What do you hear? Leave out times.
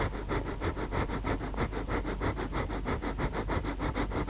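Breath of fire: rapid, even, forceful breathing through the nose, faint and kept up without a break.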